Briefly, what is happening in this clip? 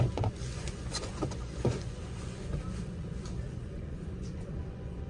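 Low steady rumble of a car running.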